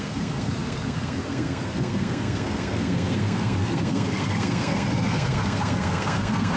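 Steady rush of running water, growing louder about two seconds in.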